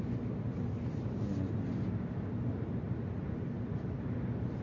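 Steady low rumbling room noise with no speech and no distinct events.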